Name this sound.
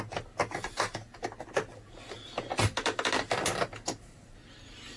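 control knob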